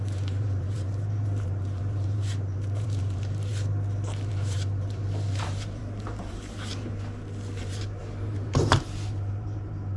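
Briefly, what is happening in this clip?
Kitchen handling noises over a steady low hum.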